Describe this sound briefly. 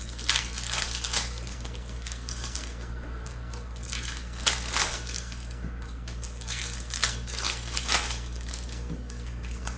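Foil Topps Chrome trading-card pack wrappers crinkling and tearing open in irregular bursts as the packs are opened and the cards handled, over a steady low hum.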